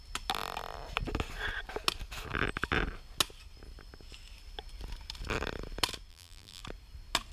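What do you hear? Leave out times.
Night-time insects in tropical forest.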